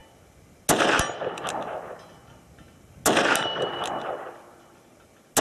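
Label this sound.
revolver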